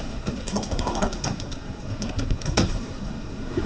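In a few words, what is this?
computer keyboard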